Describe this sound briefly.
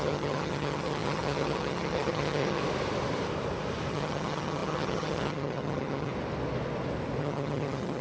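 A tanker passing with a steady low engine hum over water noise.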